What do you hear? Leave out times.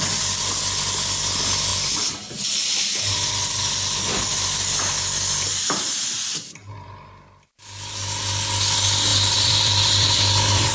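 Anest Iwata Decoair food spray gun spraying colored cocoa butter with its adjusting knob fully open: a steady hiss of spraying air over a low hum, in several stretches broken by short silences.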